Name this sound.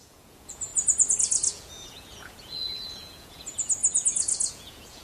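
bird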